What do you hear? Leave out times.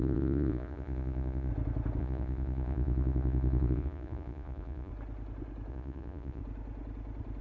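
Honda NC700's parallel-twin engine running at low speed.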